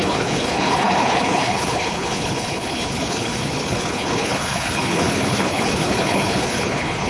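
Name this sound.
pump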